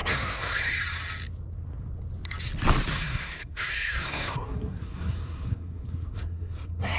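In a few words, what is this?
fishing reel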